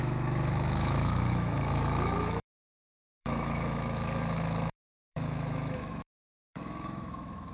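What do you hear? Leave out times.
Coot ATV's engine running as the vehicle crawls over leaf litter and brush, its pitch shifting a little with the load, with clattering and scraping from the body and undergrowth.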